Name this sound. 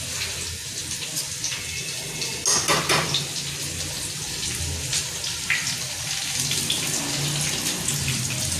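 background noise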